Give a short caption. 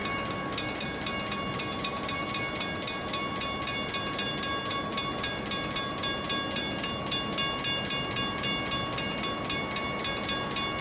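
Level crossing warning bell ringing steadily with rapid even strokes, while a freight train of container wagons runs past with a continuous rail rumble.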